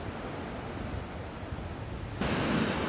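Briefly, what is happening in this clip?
Sea surf breaking and washing on a shingle beach, with wind on the microphone.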